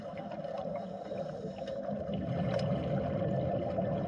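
Steady, muffled water noise as heard underwater, with no clear rhythm or pitch.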